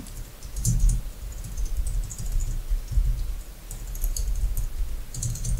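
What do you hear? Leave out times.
Computer keyboard typing, faint: keystrokes clicking in short quick runs with brief pauses between them.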